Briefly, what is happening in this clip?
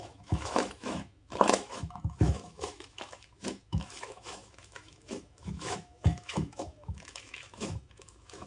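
Hands squishing, kneading and stretching thick slime mixed with foam beads, giving a dense run of irregular wet crackles, pops and squelches.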